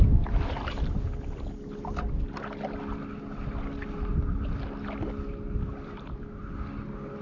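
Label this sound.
motor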